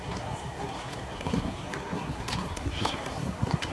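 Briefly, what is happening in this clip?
A herd of goats moving along a dirt road: a patter of hooves and footsteps scuffing the ground.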